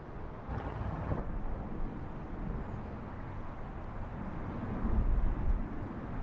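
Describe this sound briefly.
Twin-engine widebody jet airliner on its take-off roll.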